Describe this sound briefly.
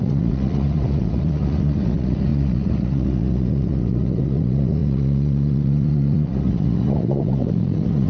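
Honda CB500 parallel-twin motorcycle engine running under way.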